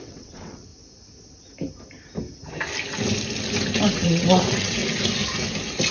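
A couple of soft knocks, then about three seconds in a kitchen tap is turned on and water runs steadily into the sink.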